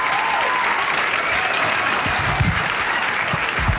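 Studio audience applauding, with a few whistles early on. In the second half there are low thumps of the microphone being handled at its stand.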